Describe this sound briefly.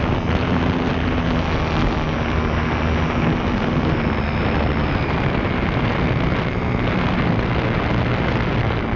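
Onboard sound of a HobbyZone Super Cub RC plane in flight: its electric motor and propeller hum steadily, with wind buffeting the on-board camera's microphone.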